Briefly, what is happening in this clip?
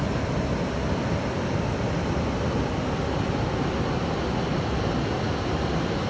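Waterfall.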